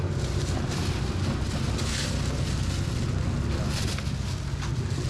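Steady low mechanical hum under outdoor market noise, with faint background voices and a few brief rustles.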